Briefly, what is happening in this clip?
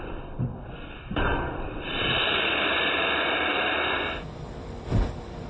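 A few hard strikes over a steady rushing noise as red-hot steel is worked at the anvil.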